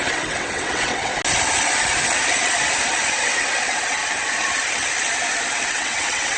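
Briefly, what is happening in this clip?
Woodworking machinery running with a steady mechanical noise.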